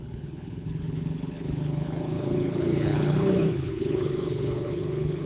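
A vehicle engine running, probably a motorcycle, growing steadily louder to its loudest about three and a half seconds in and then easing off a little, as a vehicle passing close by would.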